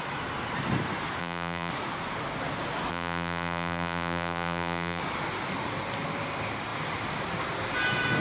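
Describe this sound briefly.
Steady road traffic noise heard from the open upper deck of a moving tour bus.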